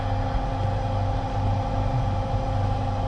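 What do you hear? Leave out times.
CNC milling machine running a drilling cycle, a small drill in the spindle boring holes in a soft metal workpiece. There is a steady whine held at one pitch over a low hum.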